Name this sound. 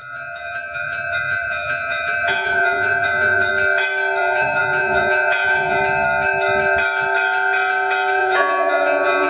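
church bell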